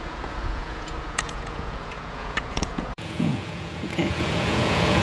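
A few faint clicks of metal parts being handled over a steady background hum. About three seconds in, the background changes abruptly to a steadier hiss.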